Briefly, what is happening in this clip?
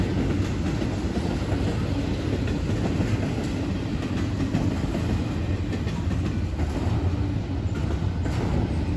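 CSX double-stack intermodal freight cars rolling past: a steady, loud rumble of steel wheels on the rails.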